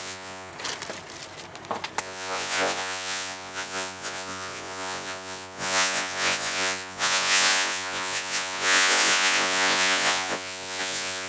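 Plastic trash bags and clear plastic packaging crinkling and rustling as hands rummage through dumpster trash, with many small crackles; it gets louder about halfway through.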